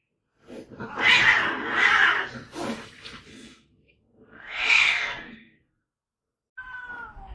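Cat vocalizing: a harsh, noisy call of about two seconds starting about half a second in, then a shorter one about four and a half seconds in. A falling pitched call begins near the end.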